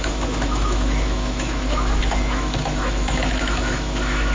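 Computer keyboard keystrokes: a few scattered, irregular key clicks, over a faint steady background hum.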